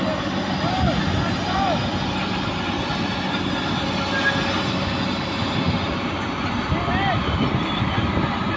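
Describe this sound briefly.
Komatsu hydraulic excavator's diesel engine running steadily while it lowers a concrete sheet pile slung from its bucket.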